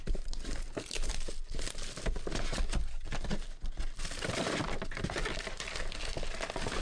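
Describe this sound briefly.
Clear plastic shrink wrap being torn and crumpled off a trading card box.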